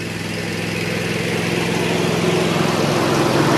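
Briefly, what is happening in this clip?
Cub Cadet XT1 riding mower's Kohler V-twin engine running steadily as it mows.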